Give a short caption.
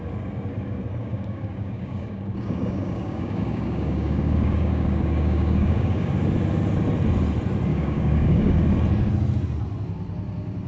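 Caterpillar C13 ACERT straight-six diesel engine of a NABI transit bus, heard from inside the bus, pulling and growing louder.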